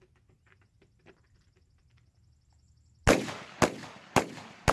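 Four quick 12-gauge shotgun shots about half a second apart, starting about three seconds in, each with a short ringing tail.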